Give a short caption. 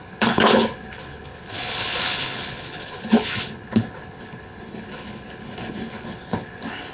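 Kitchen knife knocking and scraping on a wooden cutting board while slicing and trimming fat from raw pork: scattered knocks.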